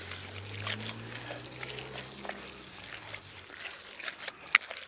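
Hand kneading wet minced pork and chicken, just mixed with ice-cold water, in a steel pot: irregular wet squelches and smacks, with one sharp click near the end.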